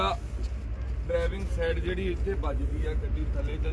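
People talking in short phrases over a steady low rumble.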